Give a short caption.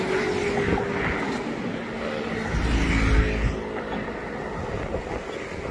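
Steady road traffic passing close by: motor scooters and cars, engine hum and tyre noise.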